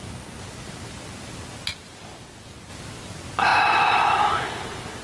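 A woman's sigh, about a second long, a little past halfway through, as she struggles to keep her composure while close to tears. A single sharp click comes about one and a half seconds in; otherwise near silence.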